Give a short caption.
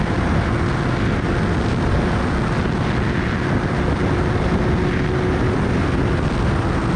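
Kawasaki Ninja ZX-10R's inline-four engine running under way.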